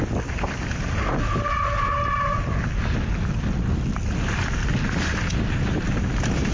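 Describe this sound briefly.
Wind buffeting the microphone and a mountain bike's tyres rolling fast over a loose gravel and dirt trail, with the bike rattling over small stones.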